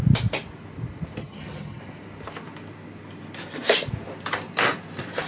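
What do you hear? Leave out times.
Cardboard product box being opened: scattered sharp clicks and taps as scissors cut the sealing tape.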